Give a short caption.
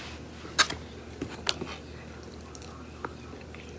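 A person chewing food, with a few sharp clicks.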